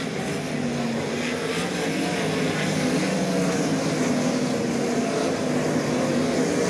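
A field of 410 sprint cars' V8 engines running together around the dirt oval: a loud, steady drone whose pitch wavers as cars pass.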